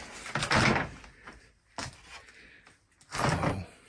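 A knock, then a louder scraping noise just under a second in, a click at about two seconds and a short scrape near the end: objects being moved or handled.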